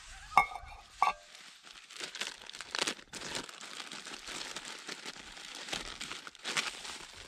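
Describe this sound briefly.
Plastic food bags crinkling and rustling as they are handled.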